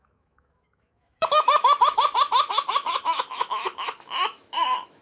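A baby laughing hard in a quick run of repeated bursts, about six a second. It starts abruptly about a second in, tapers off and stops suddenly near the end.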